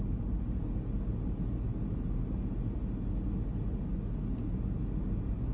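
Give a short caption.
Steady low drone of engine and air noise inside the cabin of a Boeing 737-300 airliner in flight, its CFM56-3 engines running evenly.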